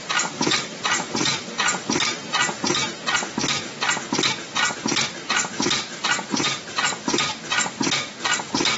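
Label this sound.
Stirling engine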